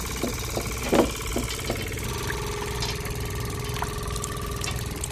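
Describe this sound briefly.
A motor running steadily with a low, engine-like hum.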